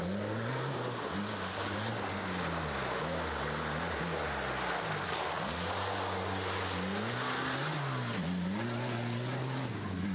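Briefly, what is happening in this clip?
A tuned 1.9 TDI turbodiesel engine in an off-road 4x4 revving up and down again and again under hard throttle.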